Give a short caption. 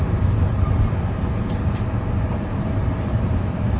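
Steady low rumble of a Hyundai Creta's engine and tyres heard inside the cabin, creeping slowly at about 20 km/h with the engine just above 1,000 rpm.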